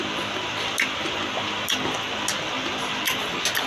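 Lip smacks and mouth clicks of someone chewing green mango: about six short, sharp clicks at uneven intervals, two close together near the end, over a faint steady hum.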